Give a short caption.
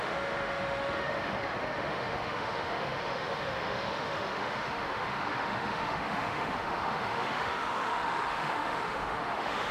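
Airliner jet engines running, a steady rushing noise with a faint whine.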